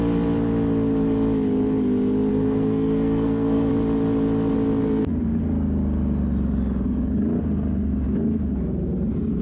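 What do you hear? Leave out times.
ATV engine running under load at road speed, its pitch stepping up and down as the throttle and speed change.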